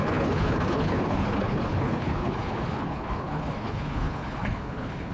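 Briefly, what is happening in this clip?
Street traffic ambience.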